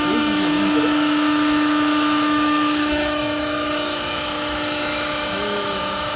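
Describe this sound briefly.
Vertical hydraulic clothes baler running, its hydraulic pump and motor giving a steady hum.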